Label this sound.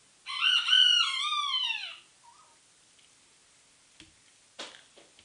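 rooster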